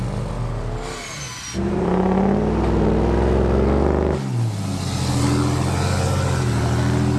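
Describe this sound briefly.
Vehicle engines revving hard during a kinetic-rope snow recovery: the off-road recovery rig and the stuck Dodge Ram pickup throttle up and down, their tires spinning in deep snow. The engine note rises and falls repeatedly, and changes abruptly several times.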